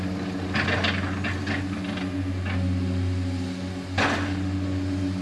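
Hydraulic excavator working: a steady diesel engine hum, with a cluster of knocks and scrapes about half a second in and a louder scrape about four seconds in.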